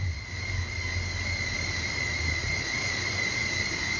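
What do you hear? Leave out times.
Ford Mustang GT's 5.0 Coyote V8, with long-tube headers and a Borla Pro XS exhaust, running on a hub dyno. It idles.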